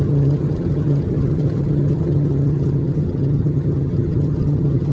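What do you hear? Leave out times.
Passenger aircraft engines at takeoff power heard from inside the cabin, a steady, loud, low rumble with the rush of air.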